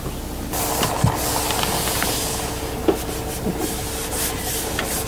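Hands rubbing and pressing across the surface of a flexible solar panel, smoothing it down onto its butyl adhesive to work out air pockets. There is a dull thump about half a second in and a few light knocks, over a steady hiss.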